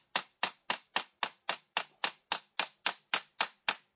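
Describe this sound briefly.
A hammer tapping a metal pin down into a mobility scooter's tiller knuckle.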